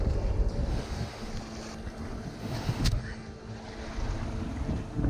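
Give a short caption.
Wind buffeting the chest-mounted GoPro microphone in a heavy, uneven rumble, with surf washing against the jetty rocks.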